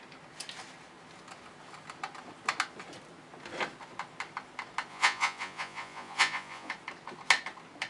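Irregular clicks and light knocks of 3D-printed plastic parts being handled and fastened by hand as the snow blower attachment is fitted to the RC chassis, with a brief scrape near the end.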